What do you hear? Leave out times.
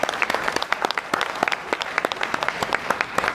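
Audience applauding.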